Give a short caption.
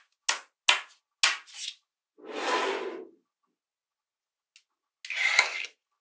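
Small magnetic balls clicking and snapping against one another in quick, irregular clusters as they are pushed into rows.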